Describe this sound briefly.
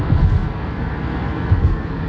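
Road noise inside the cabin of a car driving on a highway.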